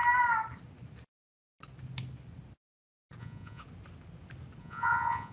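House cat meowing twice: a short meow with a falling pitch just after the start, and a fainter one about five seconds later.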